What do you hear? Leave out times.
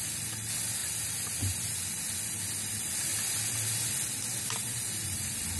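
Air hissing steadily out of a 33-inch tyre through an ARB E-Z brass deflator screwed onto the valve stem, letting the tyre down to a lower pressure.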